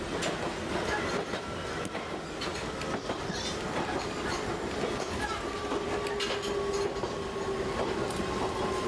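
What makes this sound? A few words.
electric train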